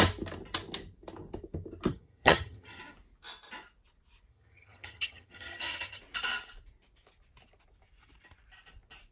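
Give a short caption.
Schaublin 70 lever-operated turret carriage worked by hand: a run of sharp metal clicks and clunks as the capstan handwheel and slide are moved.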